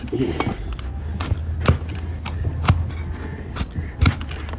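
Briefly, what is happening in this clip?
Flat steel paring blade slicing through a donkey's hoof horn, making sharp, crisp cuts.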